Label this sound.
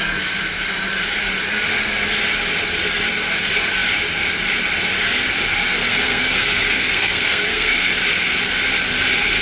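snowmobile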